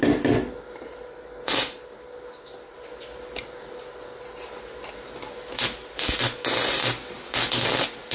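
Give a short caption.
Stick (arc) welder at work on steel plate.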